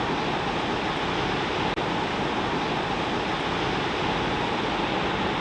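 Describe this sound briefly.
Steady rushing noise of ocean surf breaking on a beach.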